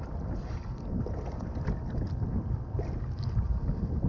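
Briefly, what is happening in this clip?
Wind rumbling on the microphone over choppy sea water lapping around a small boat, with a few faint knocks.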